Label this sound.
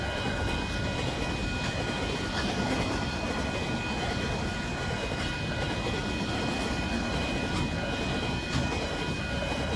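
freight train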